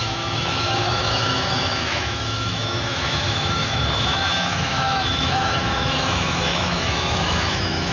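Outrage Velocity 50 N2 RC helicopter's YS 56 nitro glow engine running at high revs with the rotor blades whirring, as the helicopter makes low warm-up passes. The engine note holds steady, shifting slightly in pitch near the end.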